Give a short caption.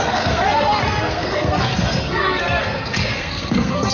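Basketball game sounds on a hardwood court.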